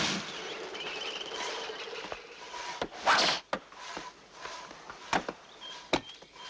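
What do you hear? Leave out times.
Logs being chopped and sawn by hand: irregular sharp knocks and scraping strokes of tools on wood.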